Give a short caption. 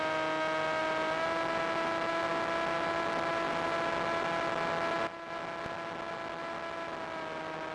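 RC airplane's motor and propeller heard from the onboard camera, a steady pitched drone that rises and falls with the throttle.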